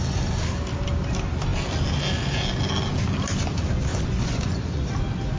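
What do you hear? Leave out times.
Utility knife trimming excess screen mesh along the edge of a metal window-screen frame: faint scraping and slicing.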